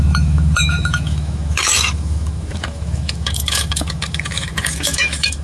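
Aluminium canteen being handled and its cap unscrewed: scattered light metal clinks, one short scrape, then a quick run of small clicks near the end.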